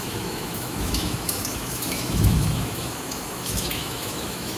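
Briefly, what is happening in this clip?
Water running from a tap into a washbasin, with small splashes now and then as someone washes under it.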